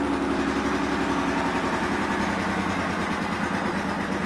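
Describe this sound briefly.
A 2009 Suzuki Boulevard M90's V-twin engine idles through Cobra aftermarket pipes, just after starting.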